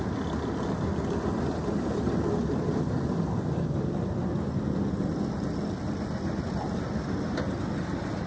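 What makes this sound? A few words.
tractor engine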